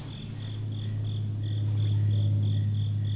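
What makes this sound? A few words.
insect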